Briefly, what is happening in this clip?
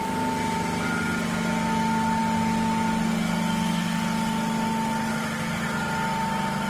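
LMD 3000 straight-knife grinding machine running.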